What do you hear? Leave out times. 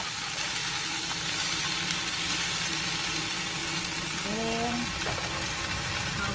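Wet morning glory (water spinach) hitting hot oil in an enamel pot, sizzling steadily on high heat.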